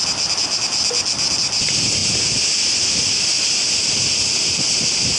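Cicadas buzzing in a chorus, a rapid pulsing that merges into a steady high buzz about a second in.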